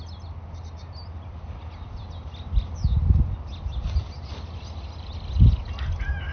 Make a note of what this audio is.
Soundscapes > Nature
Farm ambience 04/06/2024
ambiance, birds, rural, field-recording, farm, countryside, nature, rooster